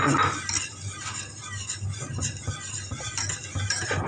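A wire whisk stirring a thin liquid in a stainless steel pot, its wires scraping and clicking against the metal sides in a quick, irregular run of small ticks.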